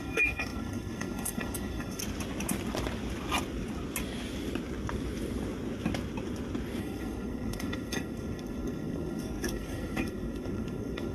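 Stainless steel cooking pot and lid clinking and knocking as the pot of oil is handled and set down on a small gas camping stove: scattered sharp clicks, the loudest about half a second in, then lighter knocks.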